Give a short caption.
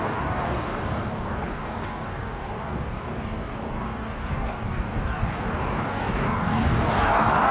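Outdoor road traffic: about five vehicles swell up and fade as they pass one after another over a steady background rumble with a faint low hum.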